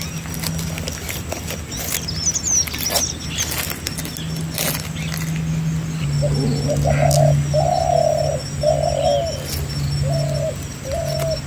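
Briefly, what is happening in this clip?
A bird in the background calls in cooing, dove-like notes.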